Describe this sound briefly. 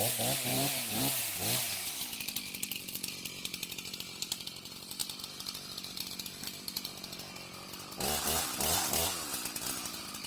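New Stihl MS391 two-stroke chainsaw: a few handling knocks in near quiet.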